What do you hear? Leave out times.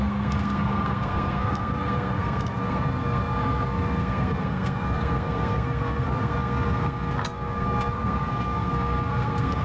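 Cabin noise of a Bombardier CRJ-900 taxiing: a steady low rumble with the whine of its rear-mounted GE CF34 turbofans at idle, a higher and a lower tone held steady.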